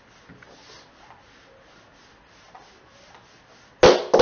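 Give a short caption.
Whiteboard eraser wiping the board in quick, faint, repeated rubbing strokes.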